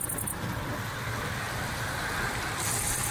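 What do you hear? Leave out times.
Insects stridulating in the roadside grass.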